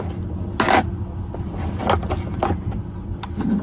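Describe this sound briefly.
Plastic clicks, knocks and rattles as a small drone, a card-reader adapter and a memory card are handled and set into a foam-lined carry case.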